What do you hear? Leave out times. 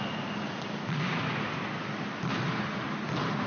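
Sneakers tapping and scuffing on a hardwood gym floor during side-stepping resistance-band walks.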